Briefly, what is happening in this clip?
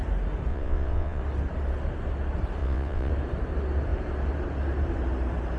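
Steady street noise of downtown traffic, with a deep continuous rumble of passing vehicles.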